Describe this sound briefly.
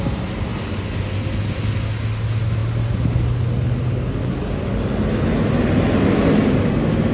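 Traffic passing on a wet road, including a tractor-trailer going by close: tyre hiss and spray with engine sounds that rise and fall.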